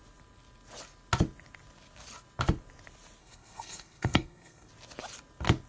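Trading cards being handled and set down one at a time by gloved hands: four short, soft thunks spaced about a second and a half apart.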